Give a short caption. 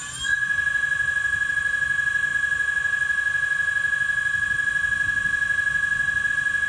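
Brushless 18-inch 48V/52V 1000W rear hub motor spinning the wheel freely in the air.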